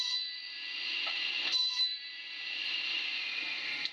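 A steady, loud, high-pitched whine made of several ringing tones. It starts suddenly with a click.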